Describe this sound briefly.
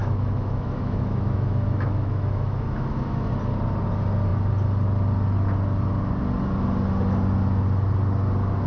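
Heavy vehicle engine running close by.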